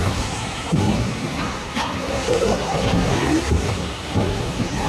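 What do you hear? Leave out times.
Electric 2WD RC buggies racing on an indoor carpet track: motors whining up and down in pitch.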